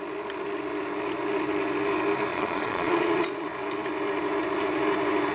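Stand mixer's electric motor running steadily, its flat beater turning through almond cream in a steel bowl.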